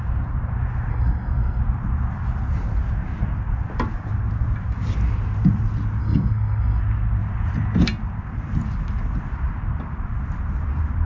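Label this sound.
hammer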